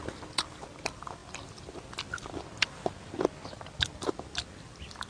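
Scattered light clicks and crackles, irregular and a few a second, from food being handled by hand at close range.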